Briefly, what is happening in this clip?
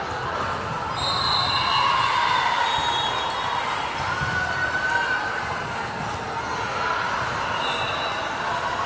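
Volleyball gym ambience between rallies: a steady hubbub of players' and spectators' voices, with a ball being bounced on the hardwood court and a few short high squeaks.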